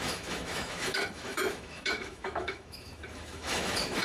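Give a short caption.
Metal parts clinking and clanking as a shop-built puller is worked off and the wet cylinder sleeve comes out of an antique IHC Type M engine.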